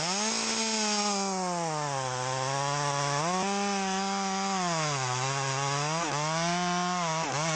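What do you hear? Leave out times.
Gas chainsaw cutting through a pine trunk, the engine's pitch sagging and rising as the chain bites into the wood. It eases off and comes back several times.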